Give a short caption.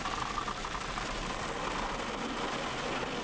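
An automatic car wash running over the car, heard from inside the cabin through a window that won't fully close: a loud, continuous rush of water spray and wash machinery.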